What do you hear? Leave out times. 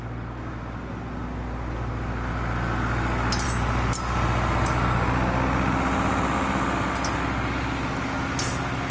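A tractor engine driving past.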